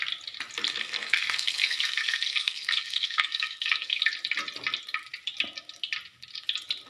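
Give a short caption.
Hot oil sizzling and crackling in a wok as flour-coated chicken pieces finish frying and are lifted out with a metal spatula, with a few knocks of the spatula.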